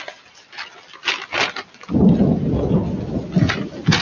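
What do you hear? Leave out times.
Newspaper rustling as it is handled and unfolded: a run of short crisp rustles.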